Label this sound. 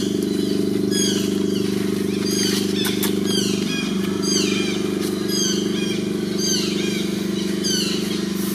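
animal calls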